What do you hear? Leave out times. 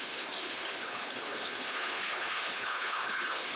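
Water in an aquarium trickling and splashing steadily.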